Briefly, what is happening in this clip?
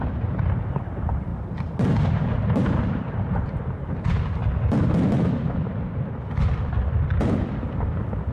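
Aerial fireworks shells bursting in quick succession.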